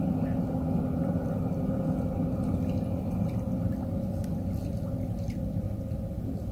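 A steady low mechanical hum with a few constant tones in it, like a motor running at an even speed.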